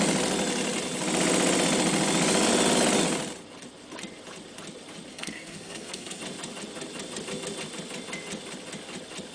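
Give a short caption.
Jones 104 electric sewing machine stitching through four layers of denim.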